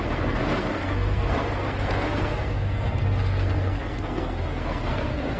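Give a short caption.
Storm wind and heavy rain of a microburst blowing across a sailboat's cockpit, a dense steady rush.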